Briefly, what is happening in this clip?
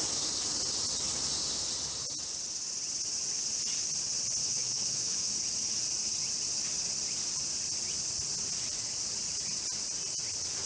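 A steady, high-pitched chorus of summer cicadas shrilling.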